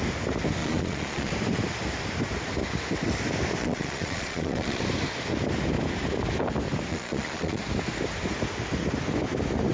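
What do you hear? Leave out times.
Wind blowing hard across the microphone in uneven gusts, over the wash of waves breaking on a sandy shore.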